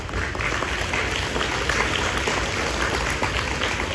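Audience applauding, a steady patter of many people clapping.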